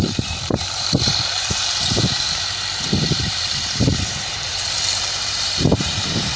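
John Deere tractor's diesel engine running steadily under load as it pulls a rotavator across the field, heard at a distance. Wind buffets the microphone in irregular low gusts that are louder than the engine.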